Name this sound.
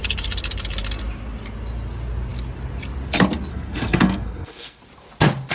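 computer parts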